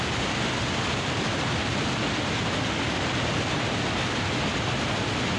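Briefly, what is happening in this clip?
River water in full flood pouring over a weir: a steady, dense rush with no breaks or changes.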